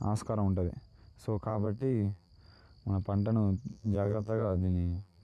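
A man talking in short spells over a steady, high-pitched insect trill, with the voice the loudest sound. The trill is typical of crickets.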